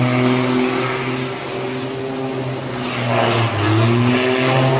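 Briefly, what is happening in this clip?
Small aircraft's engine droning.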